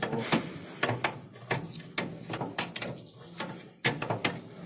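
Irregular metallic clicks and clinks of a hand tool working on the fittings of a round baler, a sharp tick every so often as the part is turned.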